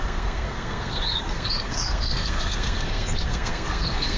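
Outdoor ambience: a steady low rumble, with small birds chirping from about a second in.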